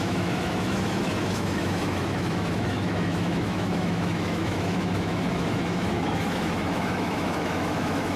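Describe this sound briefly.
Lindner Urraco 95 DK mobile shredder running steadily under load as it shreds scrap metal: a steady diesel engine hum that shifts slightly in pitch a few times, over constant grinding and clattering of metal in the shredder and on the discharge conveyor.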